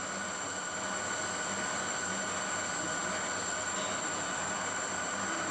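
Engine lathe spinning a Jaguar XK140 crankshaft while a 160-grit abrasive strip is held against a main journal to polish it: a steady whirring hiss with a high, steady whine.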